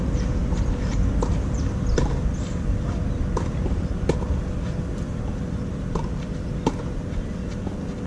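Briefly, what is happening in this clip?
Tennis ball being hit back and forth on a clay court.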